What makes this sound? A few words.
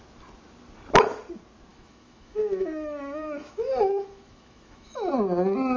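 dog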